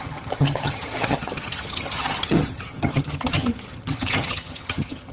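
Hands handling shifter parts and their packaging on a car's bodywork: irregular light clicks, small knocks and rustles, one sharper knock about halfway through, over a low steady hum.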